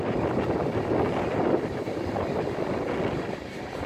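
Freight train of ballast hopper cars rolling past, a steady rumble with a busy clatter of steel wheels on rail.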